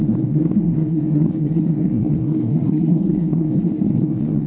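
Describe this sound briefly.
Wing-mounted engine of a propeller airplane running steadily, heard from inside the cabin as a loud, even rumble while the plane rolls along the runway after landing.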